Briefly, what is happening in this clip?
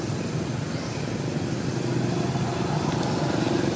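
A motor vehicle's engine running steadily.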